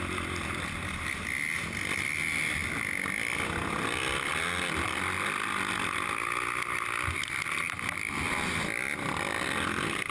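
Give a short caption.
Four-stroke race quad's engine revving up and down as it is ridden hard around a dirt motocross track, heard from the onboard camera.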